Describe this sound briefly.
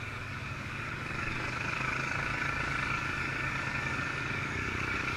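Quad bike (ATV) engine running steadily while riding at an even pace, with a few short sharp knocks.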